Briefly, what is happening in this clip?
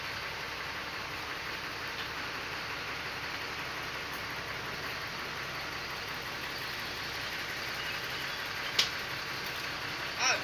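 Steady outdoor background noise with a few brief clicks scattered through it, and faint voices.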